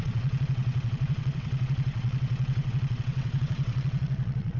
Sound effects > Other mechanisms, engines, machines
puhelin clip prätkä (6)
Ducati, Motorcycle, Supersport